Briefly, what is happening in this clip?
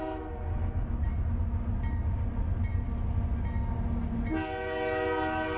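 Diesel freight locomotive's air horn sounding five blasts over the low rumble of the approaching train.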